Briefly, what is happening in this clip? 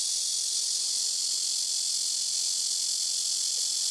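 Blackish cicada (Cryptotympana atrata) singing.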